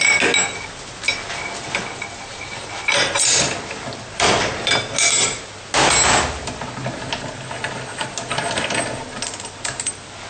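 Steel parts of a Bosch unit injector clinking and knocking against the clamping device and each other as the nozzle nut is unscrewed and the nozzle parts are taken off. There are several sharp metallic knocks, some ringing briefly, and the loudest come about four and five and a half seconds in.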